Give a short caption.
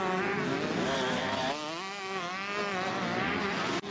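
Several motocross bike engines revving hard as the bikes race past, overlapping, their pitch rising and falling again and again as the riders work the throttle.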